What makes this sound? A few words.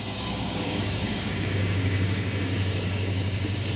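train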